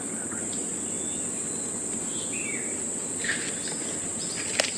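Forest insects droning steadily at a high pitch, with a short falling chirp near the middle. A couple of sharp crackles come near the end, the loudest just before it ends.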